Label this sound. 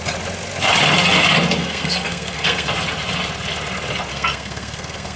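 backhoe loader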